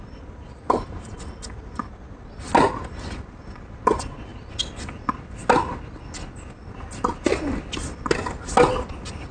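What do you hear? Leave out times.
Tennis ball struck by rackets and bouncing on a hard court during a rally.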